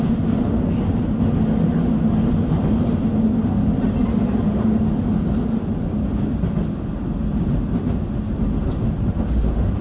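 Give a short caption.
Seoul Metro Line 2 train running on the track, heard from inside the car.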